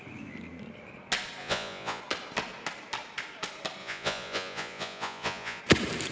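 Running footsteps on a track: sharp footfalls about four a second, quickening slightly, starting about a second in. A louder, denser burst of sound comes near the end.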